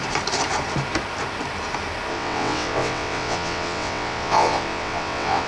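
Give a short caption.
Scattered light taps and rustles of cardstock being handled as a paper handle strip is pressed and glued onto a card watering can, over a steady background hiss.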